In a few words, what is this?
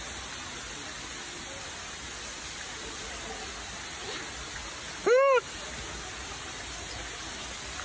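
monkey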